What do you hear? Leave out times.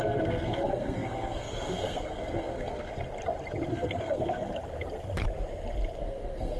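Underwater ambience picked up through a camera housing.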